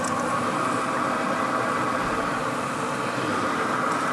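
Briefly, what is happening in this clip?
Pellet grill's fan running with a steady hum while the lid is open and the grill is at cooking temperature, with a few light clicks of metal tongs against the grill grate.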